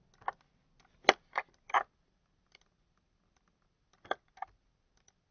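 A handful of faint, separate computer mouse clicks, the loudest about a second in. They come in two small groups, a cluster near the middle and a pair later on, as the mouse button is pressed and released.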